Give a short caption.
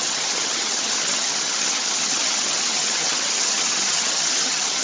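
Flood-swollen creek rushing in white water, a steady hiss of running water.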